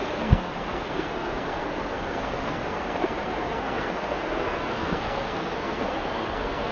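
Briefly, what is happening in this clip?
Steady rush of river water pouring over a small waterfall.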